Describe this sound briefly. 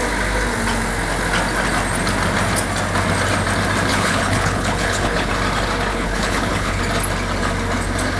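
Heavy diesel engine of earthmoving equipment running steadily, a continuous low drone with a steady higher whine over it.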